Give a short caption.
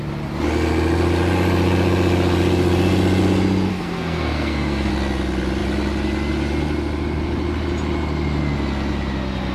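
M113 armoured personnel carrier's engine running loud and steady under load, its pitch falling away and climbing again several times as the throttle is eased off and reopened.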